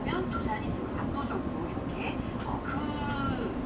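Inside a city bus standing at a red light, the engine idles with a steady low rumble. A voice with rising and falling pitch plays over it, most likely from the bus radio.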